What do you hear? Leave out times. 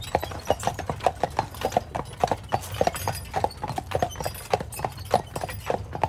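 A pair of carriage horses' hooves clip-clopping on a paved trail in a steady, even rhythm.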